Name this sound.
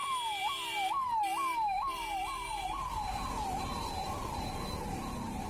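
ambulance siren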